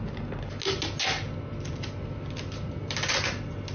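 Clear packing tape pulled off its roll in short, sharp rips: two or three about a second in, then another quick run about three seconds in.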